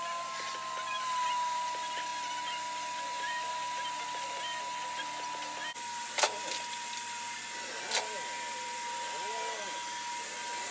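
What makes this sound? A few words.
vacuum cleaner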